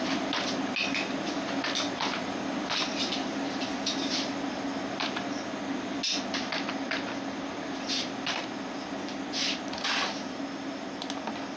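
Computer keyboard keys tapped one by one in an irregular run of sharp clicks as a short password is typed, over a steady low hum.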